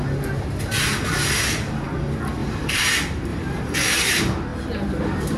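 Steady low hum and murmur of an indoor market corridor, broken by three short rubbing hisses: one about a second in, one at three seconds and one at four seconds.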